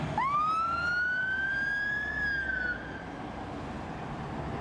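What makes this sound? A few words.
siren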